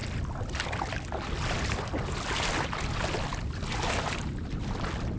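Feet wading through shallow seawater, splashing with each step, over a heavy rumble of wind on the microphone.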